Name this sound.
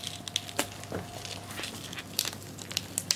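beetle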